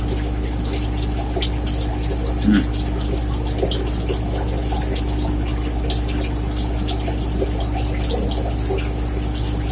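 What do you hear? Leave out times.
Small, thin-shelled crabs being picked apart and eaten: many irregular wet clicks and light shell cracks with chewing, over a steady low hum.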